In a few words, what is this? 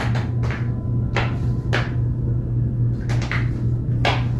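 high heels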